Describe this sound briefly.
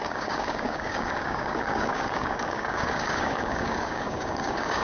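Bicycle rolling along a forest track covered in dry fallen leaves: a steady rustling of tyres over leaves and dirt, with scattered sharp knocks and rattles from bumps in the track.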